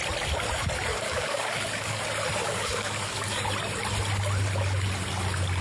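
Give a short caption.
Shallow river water running over stones.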